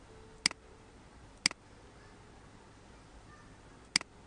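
Three sharp computer mouse clicks: two a second apart, then a third about two and a half seconds later, over a steady low background hiss.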